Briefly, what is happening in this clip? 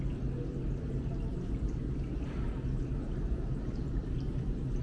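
Steady low rumble with a constant low hum underneath, unchanging throughout, with a few faint light clicks higher up.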